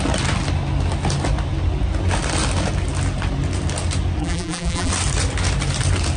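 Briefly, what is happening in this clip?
Rustling with scattered small clicks and knocks as things are handled and sorted in a wicker basket, over a low steady hum.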